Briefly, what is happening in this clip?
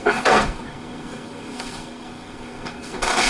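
Handling noises as a 3D-printed plastic storage block loaded with a toothbrush, a brush and small tools is placed inside a 3D printer.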